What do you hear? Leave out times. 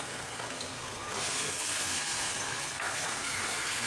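Cornflour and soy-sauce gravy sizzling as it hits hot oil in a steel kadhai.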